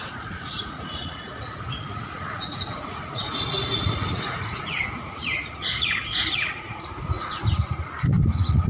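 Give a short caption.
Small birds chirping and tweeting, many short high calls throughout.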